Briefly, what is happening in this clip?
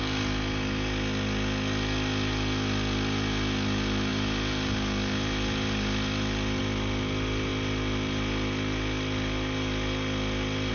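Small Honda GX35 35cc four-stroke air-cooled engine on a kayak outboard drive leg, running steadily under way, heard from right beside the engine.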